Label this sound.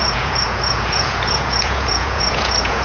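river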